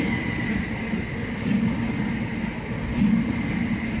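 Great Western Railway electric multiple unit running past close along the platform, its wheels clattering over the rail joints in an uneven rhythm under a steady high whine.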